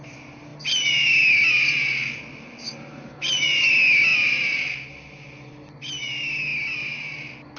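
Bird-of-prey scream, heard three times: each is a long, high, slightly falling screech, about two seconds apart, over a low steady hum.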